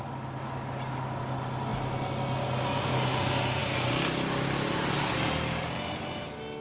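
Adventure motorcycles approaching and passing on a dirt road. The engine sound swells to its loudest about two and a half to four and a half seconds in, drops in pitch as they go by, then fades.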